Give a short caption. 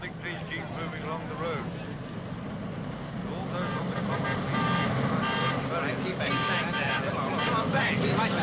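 A car engine runs steadily, heard from inside the cabin.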